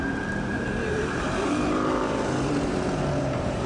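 Fire engine's siren wailing with a slow rising tone that fades out about a second in as the truck moves off into traffic, over the steady noise of engines in the street.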